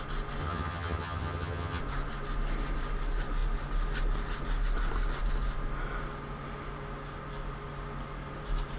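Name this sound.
paintbrush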